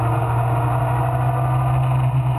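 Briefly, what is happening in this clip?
Mallock Mk8B racing car engine running hard at high revs under race conditions, its pitch rising and falling slightly.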